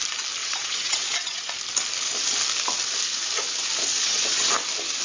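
Sliced onions, green chillies and curry leaves sizzling in hot oil in a metal kadai, stirred with a spatula that scrapes and taps against the pan.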